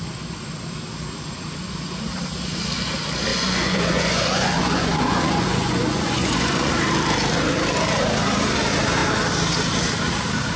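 A motor engine passing by: a steady low hum that grows louder from about a quarter of the way in, holds, then eases off near the end.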